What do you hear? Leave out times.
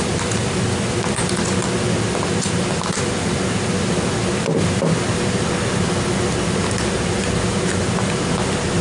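Scattered small clicks and taps of a metal spatula scraping lipstick out of its plastic tube and knocking against the case.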